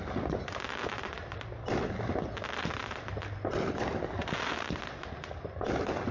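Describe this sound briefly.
Aerial fireworks shells bursting.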